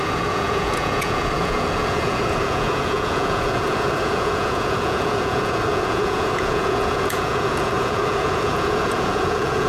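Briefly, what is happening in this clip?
Steady hum and hiss of a running fan. A few faint clicks come from a small screwdriver driving screws into an LED board's mounting clips.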